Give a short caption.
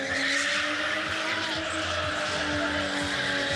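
BMW sedan spinning doughnuts, its engine held at high revs with the pitch dipping slightly now and then, while the rear tyres screech continuously as they spin and smoke.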